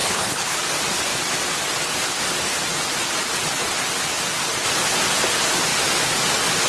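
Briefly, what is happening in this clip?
Waterfall splashing into a rocky pool: a steady hiss of falling water.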